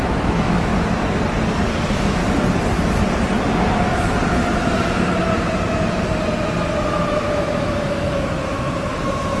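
Rubber-tyred Sapporo Toho Line subway train running in the tunnel, heard from inside the car as a steady rumble. From about three and a half seconds in, a motor whine slowly falls in pitch over it.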